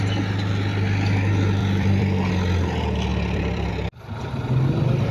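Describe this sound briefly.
Heavy diesel engines of earthmoving machines running steadily under load.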